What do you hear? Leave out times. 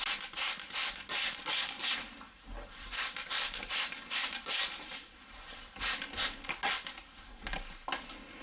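A comb drawn through damp real hair, with a water spray bottle spritzing it, in clusters of quick strokes separated by short pauses.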